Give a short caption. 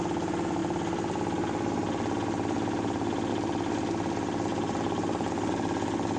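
Old 8 hp diesel engine running steadily under load, driving a rice mill as unhusked rice is fed through it: a loud, unbroken drone of engine and milling machinery.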